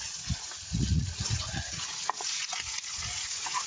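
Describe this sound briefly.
Meat sizzling as it fries in a pan and is stirred, with a utensil scraping and clinking against the metal.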